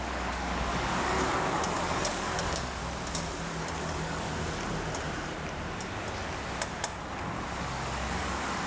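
Steady rushing hiss with a few light metallic clicks as a wire strainer scoops boiled potatoes out of an aluminium pot on a portable gas stove.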